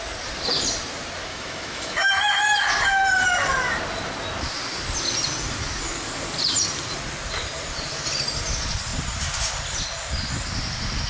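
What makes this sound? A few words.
rooster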